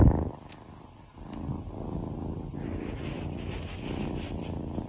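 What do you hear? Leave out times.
A cat purring, a steady low rumble.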